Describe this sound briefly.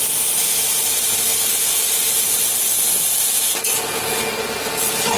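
Hand-held plasma cutter cutting through the steel side plate of a front end loader bucket: a loud, steady hiss of the cutting arc.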